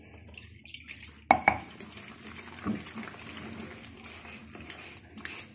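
A hand squelching and stirring wet gram-flour pakora batter in a bowl, with a sharp knock about one and a half seconds in.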